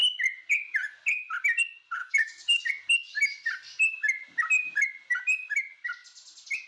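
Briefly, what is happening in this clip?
Yellow-vented bulbul singing a long, fast run of short sliding chattering notes.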